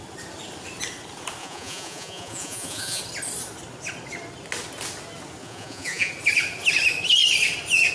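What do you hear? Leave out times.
Birds calling.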